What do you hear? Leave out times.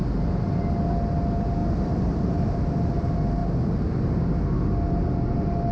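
Steady low drone of a cargo ferry's diesel engines, with a thin, steady whine above it.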